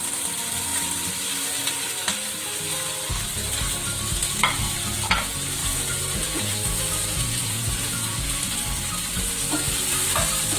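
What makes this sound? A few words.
frying food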